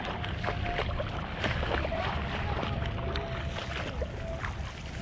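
Footsteps wading and splashing through shallow floodwater over grass, a string of short, uneven splashes.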